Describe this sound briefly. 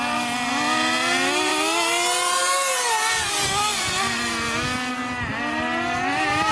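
Nitro RC cars' small glow-fuel two-stroke engines whining at high revs, the pitch rising and falling over and over as the cars accelerate down the straights and slow for the turns, with two engines sometimes heard at once.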